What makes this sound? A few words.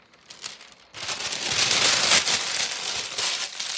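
parchment paper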